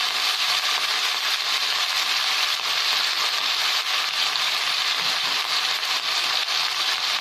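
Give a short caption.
Vegetables sautéing in a pot, a steady frying sizzle as they are stirred with a wooden spatula.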